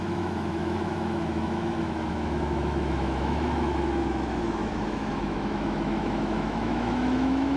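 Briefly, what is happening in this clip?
New Holland T8.360's FPT Cursor 9 six-cylinder diesel engine running steadily under load while pulling a reversible plough.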